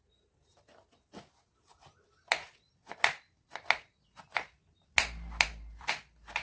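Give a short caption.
Knife and peeler working a bottle gourd: a few cuts.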